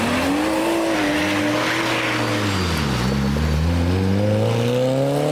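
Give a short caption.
Mitsubishi Lancer Evolution's turbocharged four-cylinder accelerating hard away on a wet road.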